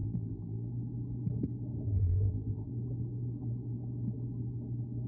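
Swimming pool heard underwater: a steady low rumble and hum, with scattered faint clicks and knocks from swimmers moving in the water. A louder dull thump with a brief hiss comes about two seconds in.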